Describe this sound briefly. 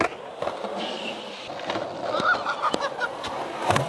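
Skateboard wheels rolling on concrete.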